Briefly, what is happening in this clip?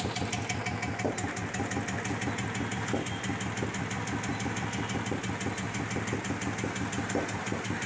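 Royal Enfield single-cylinder motorcycle engine idling steadily with an even pulse.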